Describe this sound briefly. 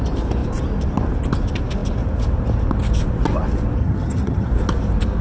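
A tennis rally.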